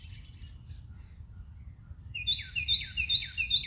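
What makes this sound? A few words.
songbird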